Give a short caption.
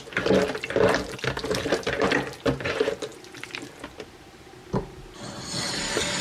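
Raw pork large intestine squelching as hands knead and squeeze it with flour in a plastic bowl, the flour rub that cleans off its smell.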